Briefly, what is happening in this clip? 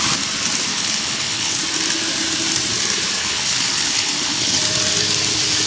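KATO N-gauge ED79 electric locomotive and its ten blue express coaches running on curved TOMIX superelevated track: a steady hiss of small wheels rolling on the rails, flecked with fine rapid ticking.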